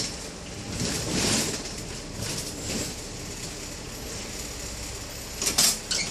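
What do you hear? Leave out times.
Interior of a Hong Kong public light bus (minibus) under way.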